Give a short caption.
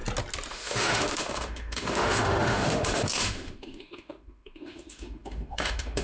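Irregular clicks, knocks and rustling from cables being unplugged and an all-in-one PC being handled.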